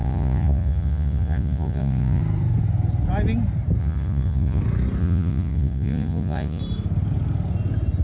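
Street traffic: vehicle and motorcycle engines running close by, with the voices of people on the street mixed in.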